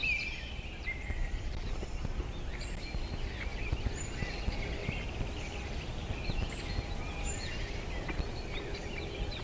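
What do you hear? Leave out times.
Many songbirds singing and calling at once, a dense run of short chirps and warbling phrases, over a steady low rumble.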